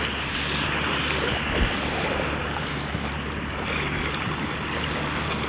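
Small waves washing on the sand, with a steady low drone of a boat engine out on the water. A brief thump about one and a half seconds in.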